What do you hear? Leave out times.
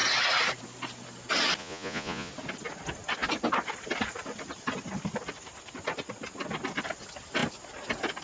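Irregular metal knocks and clanks of a claw hammer working at the hinges of a box truck's aluminium roll-up door, prying the door panels free.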